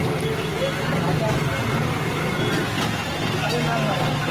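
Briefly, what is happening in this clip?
Busy street noise: a vehicle engine runs steadily under a background of voices.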